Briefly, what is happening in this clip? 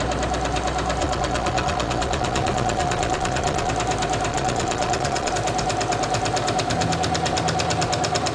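Singer Quantum Stylist 9960 computerised sewing machine stitching a one-step automatic buttonhole: a steady motor whine with rapid, even needle strokes.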